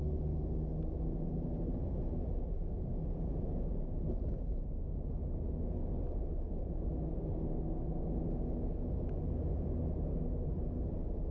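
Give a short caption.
Low, steady rumble of a Mazda MX-5 RF's four-cylinder petrol engine and tyre noise heard from inside the car while driving, the engine note shifting in pitch now and then.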